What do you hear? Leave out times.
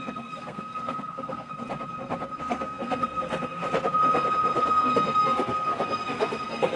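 Narrow-gauge Hunslet steam train passing.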